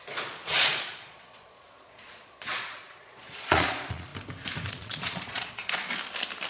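Workshop handling noises: a few short swishes, a sharp knock about four seconds in, then a rapid crinkling of small packaging being handled.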